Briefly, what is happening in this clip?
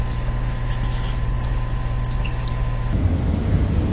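Steady low electrical hum with faint, small wet clicks as a baby tegu licks and eats food from fingers.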